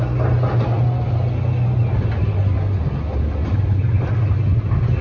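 Steady low mechanical rumble, even in level.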